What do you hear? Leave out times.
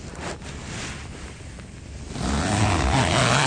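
Nylon tent fabric rustling and crinkling close to the microphone, with handling knocks and a zipper as the tent door is opened.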